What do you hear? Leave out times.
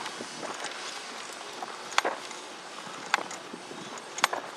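Scattered airsoft gunfire.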